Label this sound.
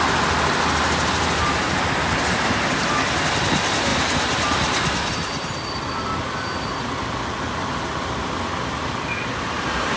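road traffic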